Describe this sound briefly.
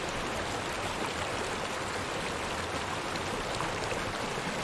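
Steady rain ambience: an even, unbroken hiss of rain falling on water.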